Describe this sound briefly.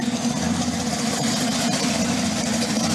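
Supercharged 572 cubic-inch Chevrolet big-block V8 in a 1969 Camaro SS idling with an uneven, pulsing beat.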